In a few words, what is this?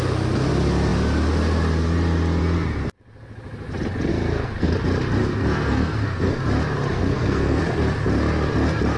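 ATV engine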